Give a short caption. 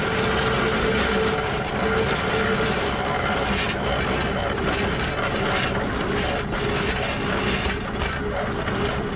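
Running gear of a Shay geared steam locomotive heard up close at the truck: bevel gears and shafting turning and wheels running on the rails, a steady mechanical clatter while the locomotive is under way.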